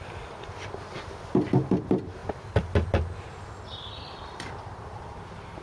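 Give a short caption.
Sharp knocks on the bare metal floor panels of a Series 3 Land Rover, in quick runs.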